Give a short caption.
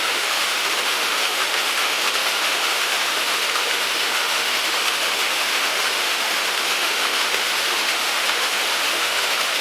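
Small waterfall trickling and spattering down a mossy rock face, a steady, even splashing hiss.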